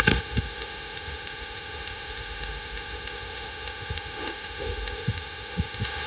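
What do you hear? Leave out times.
Handling noise from a hand-held phone camera being carried and panned: a low rumble.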